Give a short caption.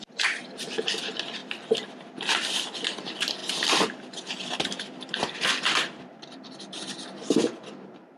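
Plastic packaging and small plastic GoPro mount parts being handled and put into a small bag: irregular rustling with a few sharp clicks.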